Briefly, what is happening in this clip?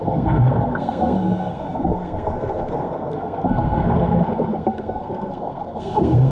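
Underwater sound: a steady muffled rush.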